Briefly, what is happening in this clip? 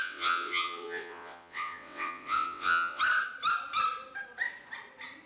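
Pinscher puppy crying loudly.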